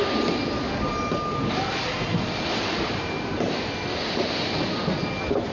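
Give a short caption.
Corrugated cardboard watermelon box being folded and assembled by hand, its flaps creased and pressed down.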